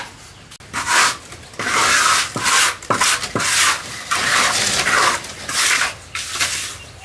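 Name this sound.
trowel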